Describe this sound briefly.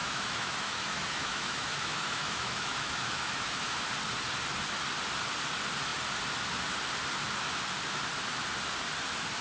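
Heavy rain pouring down steadily onto roofs and a flooded yard, an even hiss with no let-up.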